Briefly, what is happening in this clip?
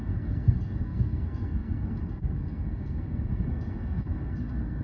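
Steady low road rumble inside a moving car's cabin.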